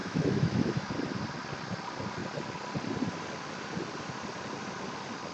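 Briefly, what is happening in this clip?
Wood lathe spinning a spindle at about 2000 rpm while a CNC back-knife cuts along it: a steady machine whir with a rough, uneven rasp of the knife shaving wood.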